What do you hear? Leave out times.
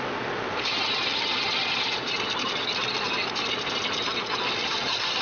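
Pencil scratching on paper, sped up into a fast, continuous rasping rattle.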